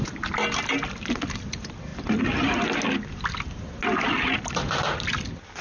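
Hands swishing and squelching goat intestines and tripe in water in a large aluminium pot while rubbing in turmeric paste. The splashing comes in uneven bursts, the two biggest about two and three and a half seconds in.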